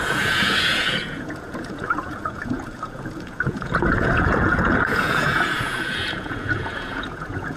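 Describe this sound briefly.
Scuba regulator breathing heard underwater.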